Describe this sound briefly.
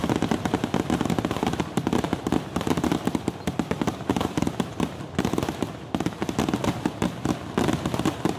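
Kerala temple-festival fireworks (vedikettu) going off in a dense, unbroken barrage of rapid bangs and crackles.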